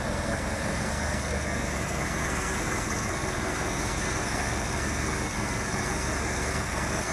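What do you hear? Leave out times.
1984 Ford LTD Crown Victoria's 302 V8 engine idling steadily, just after being started.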